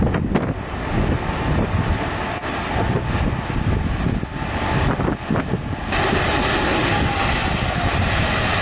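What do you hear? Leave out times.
Airbus A321neo jet engines at high thrust on a takeoff run that it rejects, a steady rumbling roar that swells as the airliner rushes past, with a falling whine as it goes by. Wind buffets the microphone throughout.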